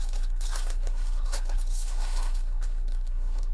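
Hands tearing open and crinkling the foil wrapper of a baseball card pack: an irregular run of crackling rustles, over a steady low electrical hum.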